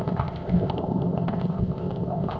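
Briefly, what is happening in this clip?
Muffled underwater sound picked up by a camera below the surface while snorkeling over a reef: a dull rush of water with gurgles and many small scattered clicks.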